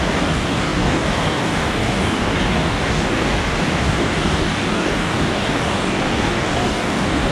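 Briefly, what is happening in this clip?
Fast-flowing mountain water rushing steadily, an unbroken, even roar of white water.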